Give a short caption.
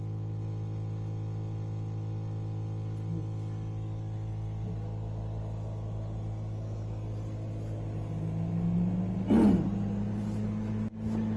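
Steady electrical hum from dental lab machines.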